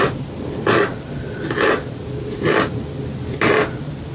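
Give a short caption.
Kitchen knife slicing a peeled banana into rings on a plastic cutting board.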